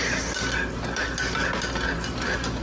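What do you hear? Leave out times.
A spoon stirring milk tea in a glass pitcher, clinking lightly and irregularly against the glass.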